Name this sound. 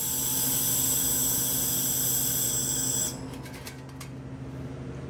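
laser welder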